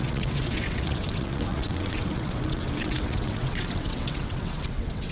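Water running from an outdoor tap and splashing steadily over a Pentax K-1 camera held under the stream as it is washed.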